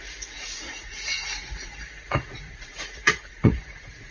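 Three faint clacks of a ceramic tile handled and set down on a tabletop, the last one the loudest.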